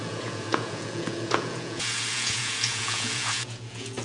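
Bathroom sink tap running over hands being washed, with a couple of light knocks in the first half. The water runs harder from about two seconds in and is shut off shortly before the end.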